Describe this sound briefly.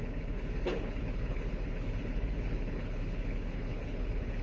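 Peterbilt semi truck's diesel engine idling steadily.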